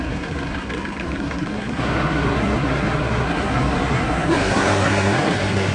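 Car engine and road traffic noise picked up by a camcorder's microphone: first a steady engine hum from inside a car driving in city traffic, then, after an abrupt change about one and a half seconds in, louder street traffic noise that changes again near the end.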